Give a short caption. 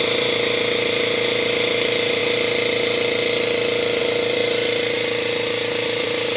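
Small airbrush compressor running steadily with a strong hum and rapid pulsing, under the hiss of an airbrush spraying thinned transparent red paint.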